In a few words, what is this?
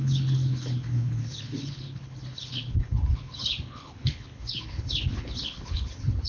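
bird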